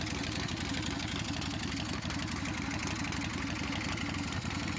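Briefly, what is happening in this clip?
S&S 117 cubic-inch V-twin of a Big Dog Ridgeback chopper idling cold with the choke on, through open chrome exhaust pipes.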